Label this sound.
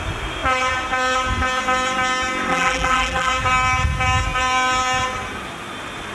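car horn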